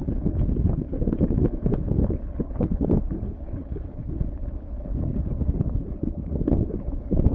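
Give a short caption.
Heavy wind buffeting on the microphone: a loud, rough rumble throughout, broken by scattered sharp clicks and knocks.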